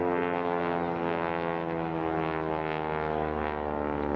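North American T-6 Texan in flight, its nine-cylinder Pratt & Whitney R-1340 Wasp radial engine and propeller running steadily, the pitch falling slowly as it passes.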